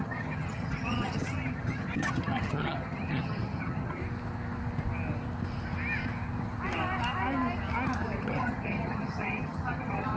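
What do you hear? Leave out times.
Distant voices calling out now and then across an open field over a steady low hum, with a few sharp knocks.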